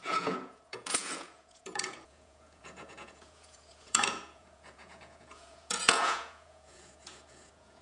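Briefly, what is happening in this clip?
Steel ruler and pencil scraping and rubbing on an oak board while it is marked out.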